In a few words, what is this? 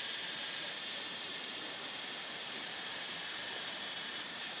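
cicada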